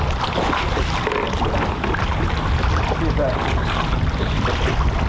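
Steady wind buffeting the microphone over choppy open water, with scattered small knocks and splashes.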